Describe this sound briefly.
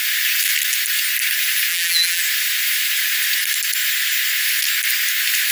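Scrub jays and other songbirds pecking and rummaging in seed on gravel: many small sharp clicks and ticks.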